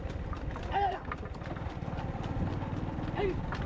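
Hooves of a pair of racing bulls striking the road at a run, with knocks from the wooden race cart they pull. A loud shout comes about a second in and a shorter call near the end.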